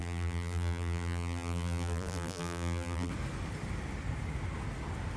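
Steady low rumble of street traffic, with two short sharp clicks about two seconds in.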